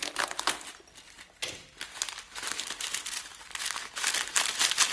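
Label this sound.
plastic bag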